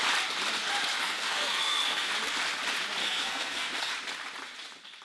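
Audience applauding, loudest at first and dying away near the end.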